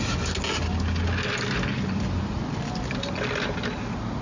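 Handling noises of a foam drink cup and a paper-wrapped burger being picked up and shifted: a few sharp clicks and rustles in the first two seconds, then a quieter sip through a straw near the end, over a steady low hum.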